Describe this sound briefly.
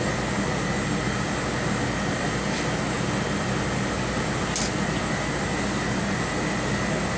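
A steady mechanical hum with a rush of air and a thin high tone running under it, the sound of machinery or a blower running without a break.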